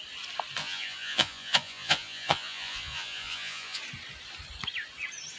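A broad knife blade chopping into dry, lumpy soil, four sharp strikes in quick succession about a second in, digging planting holes to replant corn.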